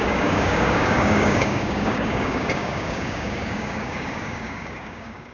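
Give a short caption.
Translohr rubber-tyred tram running past and pulling away.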